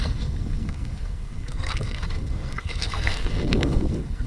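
Water splashing and sloshing against a kayak hull as a hooked king mackerel is brought alongside and grabbed by hand, with wind rumbling on the microphone.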